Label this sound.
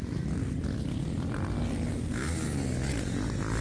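dirt bike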